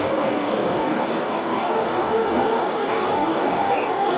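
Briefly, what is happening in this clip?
Steady, continuous high-pitched chorus of insects such as crickets or cicadas.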